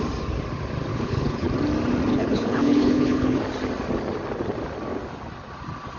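Motor scooter running along a street, with road noise and passing traffic. The sound swells to its loudest about two and a half seconds in, then eases off.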